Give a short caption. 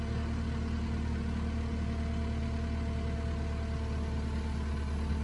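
JCB 3CX backhoe's diesel engine running steadily while its hydraulics work the backhoe boom and dipper.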